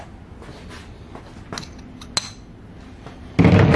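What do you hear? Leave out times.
Steel differential parts handled and taken apart by hand: the carrier with its ring gear and the LSD centre knocking and clinking against each other and the bench in a string of irregular metallic clanks.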